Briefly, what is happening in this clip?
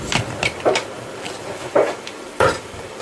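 A few light knocks and clicks as raw beef shank is moved from a plate into a stainless steel cooking pot.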